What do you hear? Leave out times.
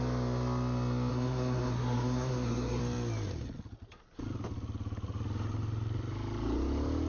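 Kawasaki KLX trail bike's single-cylinder four-stroke engine, on a bike with throttle trouble.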